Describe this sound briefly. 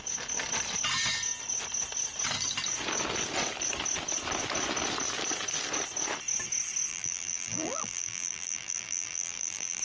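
Crickets chirping in a steady, pulsing high trill, over rustling, crinkling and light knocks as paper and kindling are handled and a fire is lit in a small camp fire pot.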